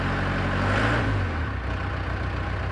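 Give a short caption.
Lovol M504 farm loader's diesel engine idling just after start-up, running through its newly fitted upright exhaust and silencer.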